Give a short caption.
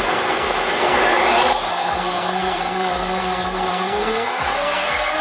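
A 1500-watt Blendtec blender running at full power with plain water in the jar, a steady motor whine with churning water.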